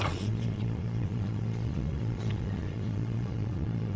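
A workbook page being turned, a brief paper rustle in the first half-second, then a faint click about two and a half seconds in, over a steady low hum.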